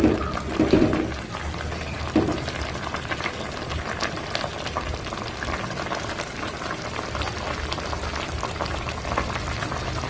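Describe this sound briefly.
Coconut-milk vegetable stew simmering in a metal pot with a steady soft bubbling.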